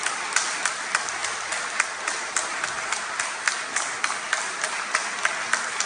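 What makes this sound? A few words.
applause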